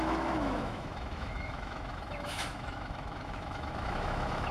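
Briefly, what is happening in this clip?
Diesel engine of a THACO dump truck revving hard in two long stretches, the revs climbing and holding.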